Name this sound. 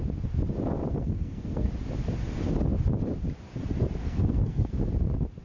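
horse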